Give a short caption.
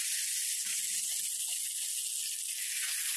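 Cut pieces of elephant foot yam (ol) sizzling steadily as they fry in hot mustard oil in an iron kadhai.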